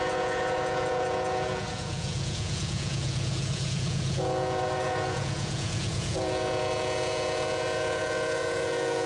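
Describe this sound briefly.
Diesel freight locomotive's air horn sounding a chord in three blasts: a long one, a shorter one and a final long one, in the grade-crossing pattern.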